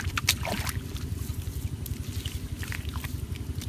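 Wet mud squelching and slapping as hands press and pat it into shape, in short irregular smacks, the loudest just after the start. A steady low rumble lies under it.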